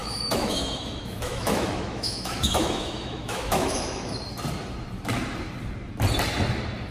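Squash doubles rally: the hard rubber ball cracks off racquets and walls roughly once a second, each hit ringing in the enclosed court, with short squeaks of court shoes on the hardwood floor in between.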